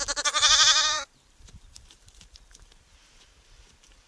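A newborn lamb, a day or two old, bleats once, a loud wavering call lasting just over a second.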